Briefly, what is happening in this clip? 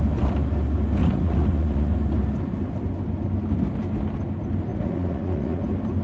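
Road noise inside a moving car's cabin.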